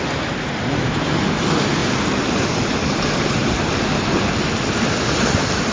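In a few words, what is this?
ocean waves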